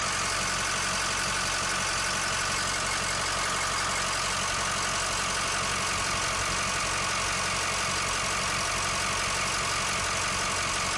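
Ford 6.0L Power Stroke V8 diesel idling steadily and loudly, with a fast, even clicking over the engine note. The owner blames the clicking and knocking on a defective remanufactured longblock, which he says also has excessive blow-by.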